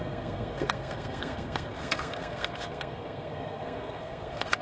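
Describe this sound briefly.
A chef knife tapping and scraping as food is cut on a cutting surface and pushed onto a metal plate: scattered sharp knocks, several in quick clusters, over a steady low hum.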